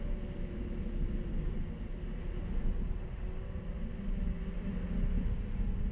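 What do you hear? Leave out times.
Wind rushing over the microphone and tyre hum from a mountain bike rolling along a paved road. The hum holds steady.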